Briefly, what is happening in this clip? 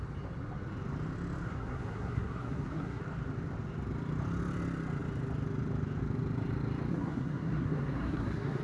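Honda Sonic 150R's single-cylinder four-stroke engine running steadily at low speed in slow, queueing traffic.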